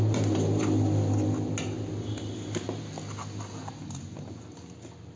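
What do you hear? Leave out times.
Green plastic scoop scraping and scooping crumbly steamed rice-flour dough in an enamel basin, with a few light knocks of the scoop against the bowls.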